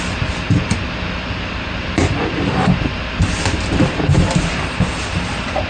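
Cardboard shipping box being handled and turned over on a tabletop: scattered thumps and scuffs of cardboard, with one sharp knock about one and a half seconds in.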